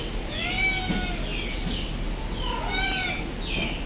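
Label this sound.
cat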